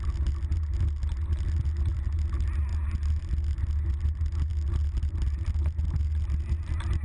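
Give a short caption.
Steady low rumble of wind and vibration on a handlebar-mounted GoPro on a mountain bike riding fast downhill, with a constant scatter of small clicks and rattles from the bike over the rough dirt trail.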